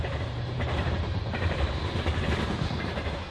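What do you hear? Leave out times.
BNSF unit grain train of covered hopper cars rolling past, steel wheels clicking steadily over the rail joints under a constant low rumble.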